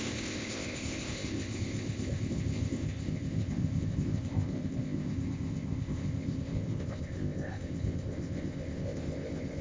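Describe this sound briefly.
Classic cars and street rods rolling past slowly in a line, their engines running at low speed in a steady low drone, with a brief rev now and then.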